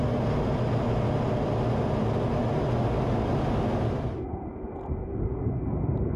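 Fighter jet engine roar, cutting off abruptly about four seconds in to a quieter, duller jet rumble with a short rising whoosh near the end.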